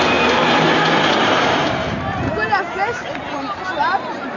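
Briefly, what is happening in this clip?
Distant, unintelligible voices of players and spectators calling out across an outdoor soccer field, over a steady low hum.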